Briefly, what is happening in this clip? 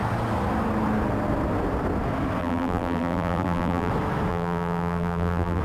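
Steady traffic noise from a busy multi-lane freeway alongside, with the engine and tyre sounds of passing cars rising and fading.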